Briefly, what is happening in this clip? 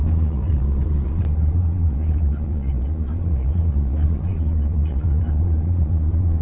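Steady low rumble of a car driving, heard from inside the cabin: road and engine noise.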